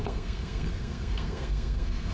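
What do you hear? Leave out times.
Metal hardware parts being handled and set down: a series of clinks, knocks and rattles.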